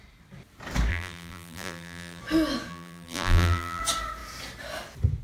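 A thump about half a second in, then a louder bang about three seconds in, like a door banging shut, followed by a few smaller knocks near the end.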